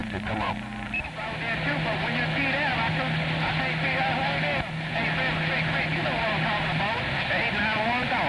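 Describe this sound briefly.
CB radio receiver on 27.025 MHz picking up distant skip stations on single sideband: several garbled, warbling voices talking over one another through static, with steady heterodyne tones underneath.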